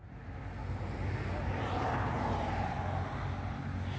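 A motor vehicle passing on the highway close by, its road noise swelling to loudest about two seconds in and then easing, over a low steady engine hum.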